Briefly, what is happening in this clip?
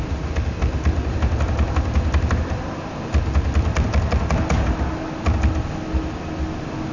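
Tapping on a computer keyboard in quick runs of keystrokes.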